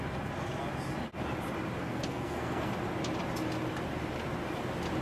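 Engine of an open-sided tour vehicle running steadily as it drives along a rough bush track, with scattered clicks and rattles from the body. The sound briefly drops out just over a second in.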